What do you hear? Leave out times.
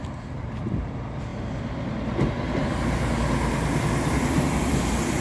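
Stadler CityLink low-floor hybrid tram-train passing on a test run: its running noise builds as it comes near, is loudest as it goes by, and fades as it pulls away.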